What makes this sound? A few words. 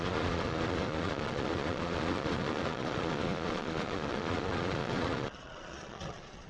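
wind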